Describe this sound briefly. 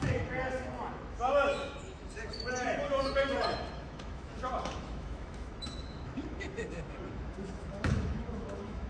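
Basketball bouncing on a gym floor during play, with players' shouts and calls between the bounces.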